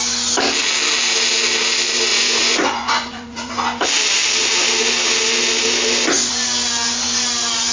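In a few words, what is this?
welder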